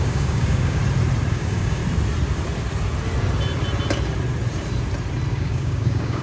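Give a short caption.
Hot oil sizzling steadily as sesame-coated dough cakes deep-fry in a steel wok and are turned with chopsticks, over a steady low rumble.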